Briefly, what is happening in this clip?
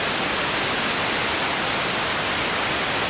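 Steady, loud hiss of static with no other sound, the kind of noise left on the soundtrack of an old film or tape transfer.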